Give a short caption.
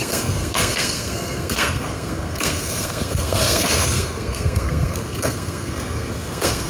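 Machete blade chopping into coconut palm frond stalks.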